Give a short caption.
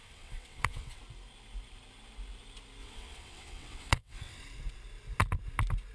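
Handling noise from a camera being carried over rocky ground: irregular knocks, bumps and clicks with wind buffeting the microphone. A 4WD's engine runs underneath.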